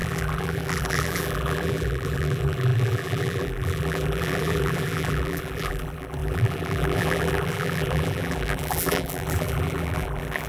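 Heavy dump truck's diesel engine revving repeatedly, its pitch swelling and falling every second or two as the truck labours through soft mud. There is a single sharp knock about nine seconds in.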